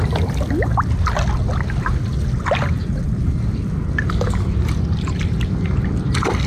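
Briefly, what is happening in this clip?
Swamp water sloshing and trickling around a person wading and hauling up a lift net, with scattered drips and small splashes over a steady low rumble.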